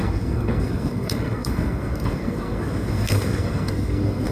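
A few light clicks and handling noises, about three sharp ticks, over a steady low hum while wires are being hooked up to a washing-machine control board for a power test.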